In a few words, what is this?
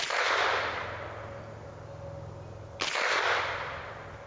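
pistol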